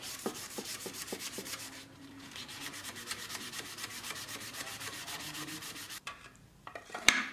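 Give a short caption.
GoSet G20 Pro belt grinder running with a small steel fitting held to the belt: a steady loud grinding noise with a whine.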